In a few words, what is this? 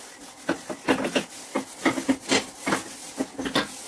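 sponge scrubbing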